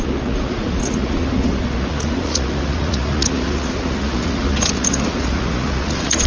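Coins clinking in the hand as change is sorted out to pay a vending machine: light metallic clicks, scattered irregularly over several seconds, over a steady low rumble. A louder dull bump comes about six seconds in.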